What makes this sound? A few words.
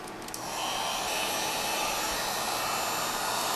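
heat gun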